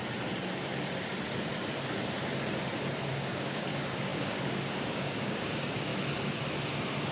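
Tanks and other tracked armoured vehicles driving past in a column: loud, steady engine and track noise with a low engine drone underneath.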